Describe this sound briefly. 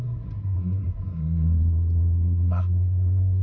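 Volkswagen car's engine heard from inside the cabin while driving, pulling through the gears: the drone rises and drops several times.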